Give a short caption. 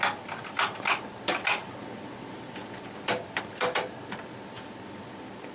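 Front-panel rotary switch knobs of a Tektronix 485 oscilloscope being turned, clicking through their detents.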